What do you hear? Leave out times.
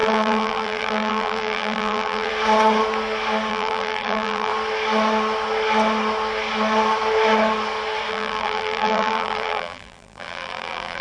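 Handheld stick blender running steadily with a motor hum, churning a white silica slurry in a stainless steel pot.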